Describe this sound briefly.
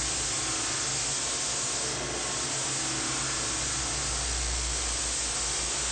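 Continuous belt floor sander with 60-grit paper running, cutting into a maple wood floor as it is worked back and forth.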